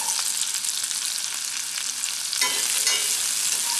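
Sweet potato cubes sizzling in hot butter in a cast-iron skillet, with a steady hiss. Right at the start a handful of cubes drops into the pan and the sizzle jumps louder; later the cubes are stirred around the pan with a utensil.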